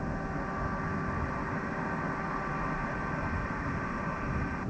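Steady background hiss and low hum with a few faint steady tones, typical of room noise; the higher part of the hiss cuts off abruptly near the end.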